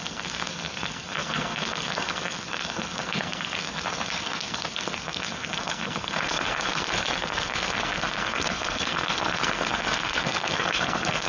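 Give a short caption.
Spicy skate stew (hongeo-jjigae) boiling in a stainless steel pot.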